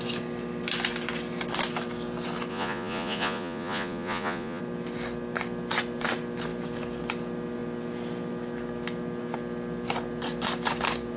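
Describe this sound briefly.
Origami paper crinkling and rustling as it is folded and creased by hand, in scattered clusters of short clicks, over a steady electrical hum.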